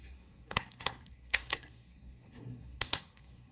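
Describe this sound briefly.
Knife blade scraping and chipping dried clay layers off a clay block: irregular crisp cracks and snaps as flakes break away and drop.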